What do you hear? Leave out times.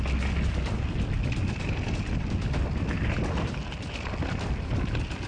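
Mountain bike riding down a rough, rocky trail: tyres crunching over loose stones and the bike rattling over bumps in a quick, uneven run of clicks and knocks, over a rushing noise of wind and rolling.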